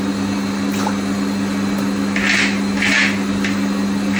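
Kitchen knife slicing through raw potato onto a plastic cutting board: three short crisp cuts in the second half, over a steady low hum.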